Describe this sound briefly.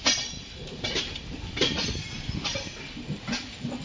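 Passenger express train pulling out over station pointwork, heard from an open coach doorway: a steady low rumble with irregular knocks and clatter as the wheels cross rail joints and points, and short high squeals from the wheels.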